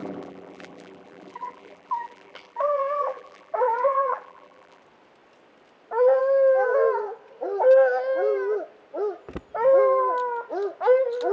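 Lion hounds baying and howling at a treed mountain lion: long drawn-out bays that bend in pitch, a few at first and then a loud, nearly continuous chorus from about five and a half seconds in. At the start, the echo of a gunshot dies away.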